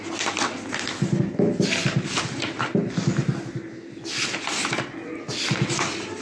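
Pages of a printed paper test booklet being turned and handled, a series of irregular rustles and flaps of paper.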